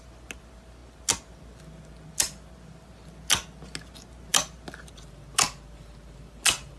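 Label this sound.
slime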